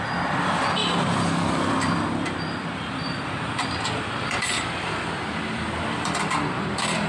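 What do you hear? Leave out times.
Hand tools clicking and knocking on a motorcycle's fuel pump mounting and tank as the pump is unbolted and lifted out.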